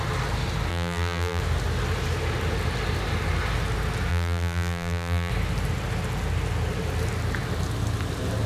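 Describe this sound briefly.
Steady rain falling on a flooded paved road and standing puddles.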